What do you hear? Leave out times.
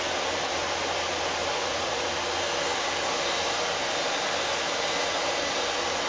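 Craftsman benchtop table saw starting up and running steadily while a runner strip is ripped off the stock.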